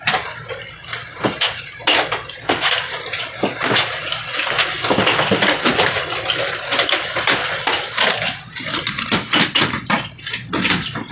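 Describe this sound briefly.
Hail and heavy rain hitting the roof and windows of an RV, heard from inside.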